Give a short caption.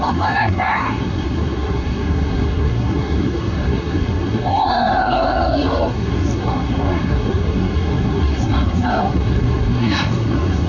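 Automatic car wash heard from inside the car: a steady low rumble of the spinning cloth brushes and machinery against the body.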